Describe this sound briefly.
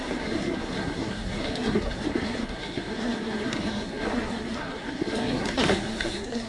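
Mountain bike rolling along a dirt singletrack: the knobby tyres run on packed dirt while the bike's drivetrain clicks and rattles. Sharp knocks come over bumps.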